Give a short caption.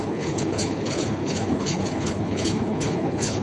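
Shopping trolley rolling over a tiled supermarket floor: a steady rattling rumble with frequent light clicks.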